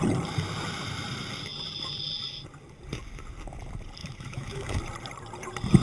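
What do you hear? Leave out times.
Scuba diver breathing through a regulator underwater.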